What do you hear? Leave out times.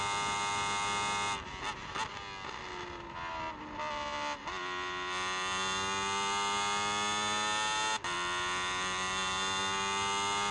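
Onboard sound of a single-seater formula race car's engine at high revs.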